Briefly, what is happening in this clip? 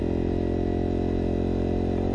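Honda CRF230F dirt bike's air-cooled single-cylinder four-stroke engine running while riding along.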